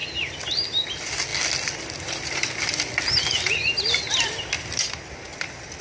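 Dry sticks and branches clattering and crackling as they are picked up and gathered by hand, with one sharp snap a little past halfway. Small birds chirp in quick warbling phrases in two short bursts.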